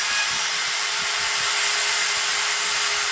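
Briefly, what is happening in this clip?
CNC router spindle running steadily while milling a slot in a wooden board: a constant high hiss with a steady whine.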